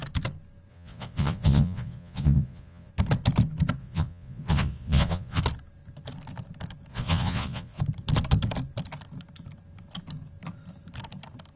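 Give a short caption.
Typing on a computer keyboard: bursts of rapid keystrokes broken by short pauses.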